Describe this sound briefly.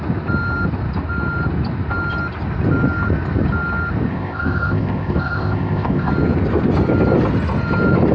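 Komatsu D155A crawler bulldozer's diesel engine running.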